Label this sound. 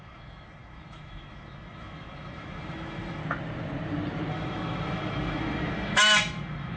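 peacock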